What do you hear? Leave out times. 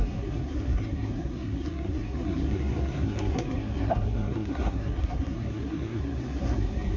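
Volvo ECR88D compact excavator working: its diesel engine runs steadily under hydraulic load, and the engine note drops back a couple of times. Scattered knocks and scrapes come from the bucket digging.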